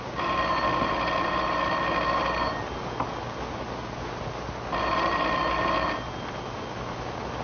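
Telephone bell ringing twice: a ring of about two seconds, a pause of about two seconds, then a shorter ring.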